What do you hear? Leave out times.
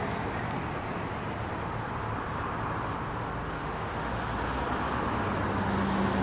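Steady hiss of distant road traffic in a city at night.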